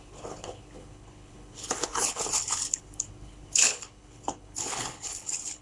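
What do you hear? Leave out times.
A metal spoon scraping and scooping gritty cactus mix of pumice, lava rock and grit in a plastic tub, the grit rattling as it is tipped into a small plastic pot.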